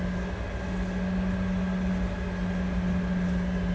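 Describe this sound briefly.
Vacuum pump running steadily with a low hum while it holds vacuum on the bagged hull during resin infusion.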